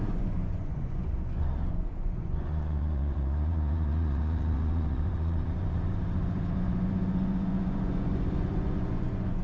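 1983 Kenworth K100 cabover's diesel engine running under way, heard from inside the cab. The engine note changes about one and a half seconds in and again near the end.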